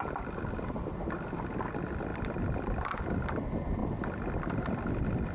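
Wind rumbling on the microphone as a steady, irregular low noise, with a few brief high chirps, the clearest about three seconds in.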